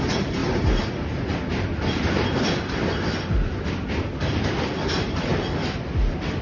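New York City subway train rolling across the steel Manhattan Bridge close by: a loud, steady rumble of wheels on rails with many sharp clicks through it.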